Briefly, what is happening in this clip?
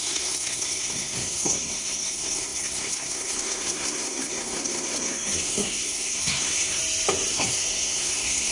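Automatic cookware edge-turning and deburring machine working on pressure cooker bodies.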